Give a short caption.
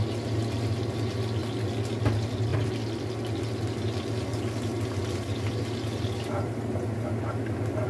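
Steady sizzle of stuffed bitter melon slices frying in oil in a pan, with a low steady hum underneath and light taps of metal tongs.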